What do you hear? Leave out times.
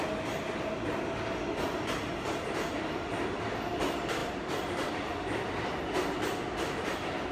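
R188 subway train accelerating out of a station.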